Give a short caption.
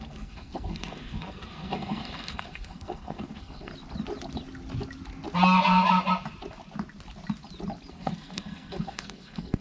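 A dog eating from a bowl, with scattered small clicks and crunches throughout.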